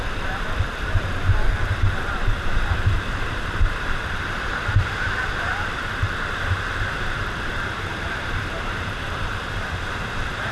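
Wind buffeting the microphone in uneven gusts, heaviest in the first few seconds, over a steady outdoor hiss.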